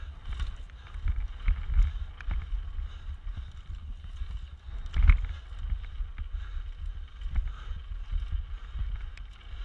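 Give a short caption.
Mountain bike racing down a rough, rocky trail, heard from a GoPro mounted on the bike or rider: tyres crunching over stones, the bike clattering with constant small knocks, and wind buffeting the microphone as a low rumble.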